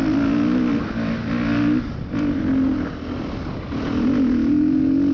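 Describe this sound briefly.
Husqvarna dirt bike engine heard from the rider's helmet, its note surging under throttle and easing off again and again, with short lulls between the surges, over a constant rush of wind and trail noise.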